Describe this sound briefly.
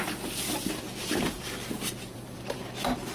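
Plastic anti-static mat rustling and flapping as it is spread out, with scattered clicks and knocks of a laptop being handled on a wooden desk.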